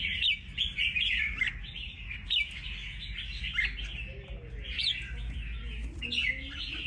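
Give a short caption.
Caged red-whiskered bulbul singing.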